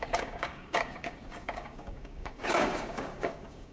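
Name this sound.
toy blaster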